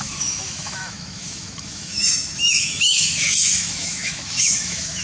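Macaque squealing: a run of short, high-pitched squeaky cries that bend in pitch, starting about halfway through and loudest near the end.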